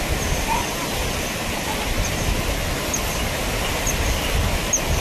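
Wind rumbling on the microphone, with short, high bird chirps repeating every half second or so.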